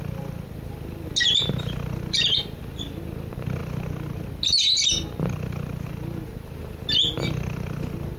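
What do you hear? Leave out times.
A domestic cat purring steadily while being stroked, a low continuous purr.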